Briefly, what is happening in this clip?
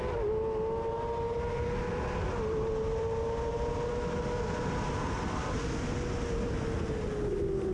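Kawasaki ZX-6R inline-four engine at high revs. Its pitch climbs in steps with brief dips at gear changes.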